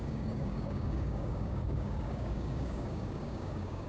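Steady low rumbling background noise with no distinct events in it.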